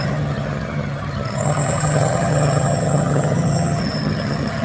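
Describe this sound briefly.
Massey Ferguson 5455 tractor engine running under load, revving up in about five repeated surges as it climbs and works the silage clamp with a buckrake. A high whine rises and falls with each surge.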